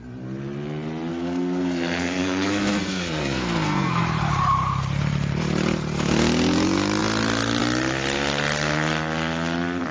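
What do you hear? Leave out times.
Racing motorcycle engine at full throttle on a track, its pitch climbing and dropping sharply as the rider accelerates, shifts gears and brakes for corners.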